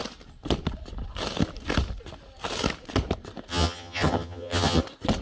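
Irregular sharp knocks about half a second to a second apart, with crumbling, scraping noise between them.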